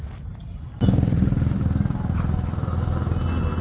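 A motor engine running steadily with a fast low pulse. It starts abruptly about a second in and is much louder than the faint rumble before it.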